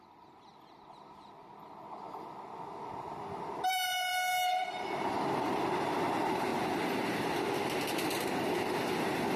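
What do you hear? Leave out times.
Vande Bharat Express electric trainset approaching and passing at high speed.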